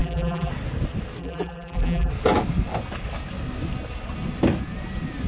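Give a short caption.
Wind buffeting the microphone and water against the hull of a drifting fishing boat, a steady low rumble.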